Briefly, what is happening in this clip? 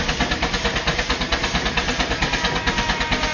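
Baker steam traction engine running steadily: a rapid, even beat of the engine over a constant hiss of steam.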